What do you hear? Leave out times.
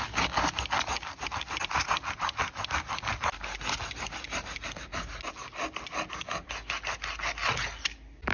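Knife blade cutting and scraping through a Nike Kobe 6 sneaker along the seam where the upper meets the sole, a dense run of small scratchy strokes.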